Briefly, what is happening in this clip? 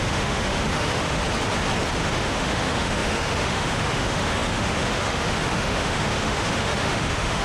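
Loud, steady rush of river water falling and running over rocks, with no change in level.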